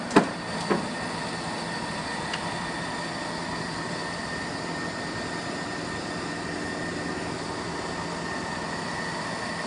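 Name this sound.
nail machine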